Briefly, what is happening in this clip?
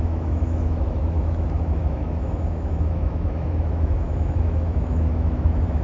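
Outdoor ambience by a wooded swamp.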